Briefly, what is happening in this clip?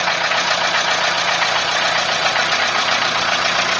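A panel van's engine idling close by, starting abruptly.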